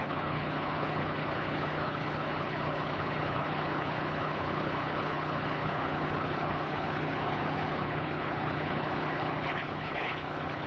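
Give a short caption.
Fire apparatus engines running steadily at a working fire, a constant mechanical drone over a wash of noise.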